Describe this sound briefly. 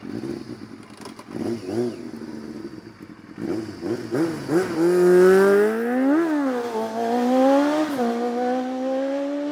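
Motorcycle engine revving, its pitch climbing steadily as it accelerates.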